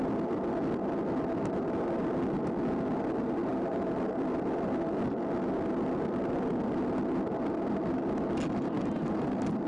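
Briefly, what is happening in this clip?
Steady rush of wind and tyre noise from a road bicycle rolling at speed on asphalt, with a constant hum underneath.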